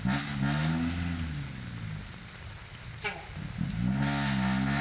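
Dump truck's diesel engine revving hard in two long surges, pitch rising then sagging, with a lull between them, as the truck strains to move in soft rain-soaked ground. A short falling whistle sounds just before the second surge.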